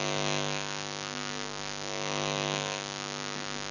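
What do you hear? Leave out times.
Steady electrical mains hum, with the faint scratching of chalk writing on a blackboard coming in three short spells.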